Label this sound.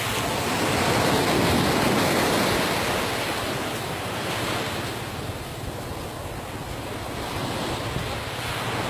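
ocean waves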